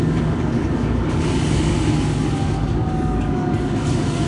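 Eurotram tram running, a steady heavy rumble with a faint whine that slowly falls in pitch through the second half.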